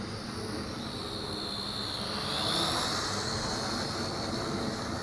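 JJRC H12C toy quadcopter's small motors and propellers whining steadily in flight. About halfway through, the whine grows louder and dips in pitch, then rises back.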